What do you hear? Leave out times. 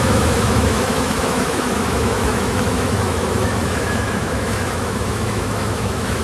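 Honeybees buzzing as they fly in and out of their hive entrances, a colony out foraging and bringing in pollen.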